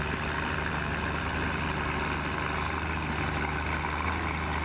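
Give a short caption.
Antique farm tractor's engine running steadily under load while pulling a weight-transfer sled.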